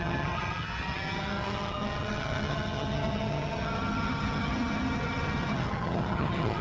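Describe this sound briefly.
Onboard sound of a 100cc two-stroke kart engine racing at full throttle, its pitch climbing steadily as the kart accelerates down the straights.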